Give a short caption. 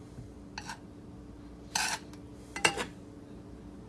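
Frying pan with butter melting on a glass-top electric stove: four short crackles, the last with a brief metallic clink, over a faint steady hum.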